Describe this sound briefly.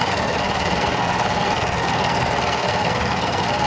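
Film projector running: a steady mechanical whirr and fine rapid clatter of the motor and film transport, unchanging throughout.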